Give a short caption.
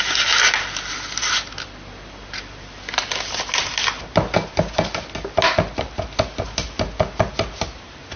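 Wooden spoon stirring thick banana bread batter in a ceramic bowl: irregular scrapes and knocks of the spoon against the bowl.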